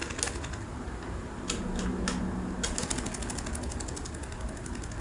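Fingers scratching through an African grey parrot's head feathers, heard as quick runs of fine ticks with a few sharper clicks in between.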